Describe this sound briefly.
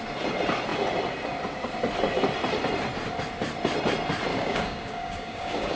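A long freight train of container wagons running past, its wheels clicking over the rail joints in repeated clusters above a continuous rolling rumble.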